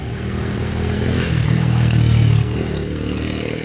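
A small motorcycle engine passing close by, getting louder to a peak a little past halfway, then falling away.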